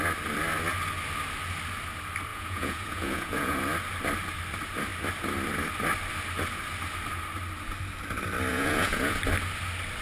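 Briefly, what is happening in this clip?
Off-road motorcycle engine heard through a helmet-mounted camera, revving up and down with the throttle as it rides a trail. A few sharp knocks from the bike hitting bumps are heard.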